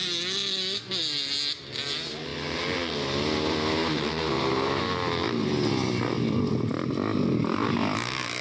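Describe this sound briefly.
Several pit bike engines racing on a dirt track, overlapping as they rev up and down repeatedly through the corners and over the jumps.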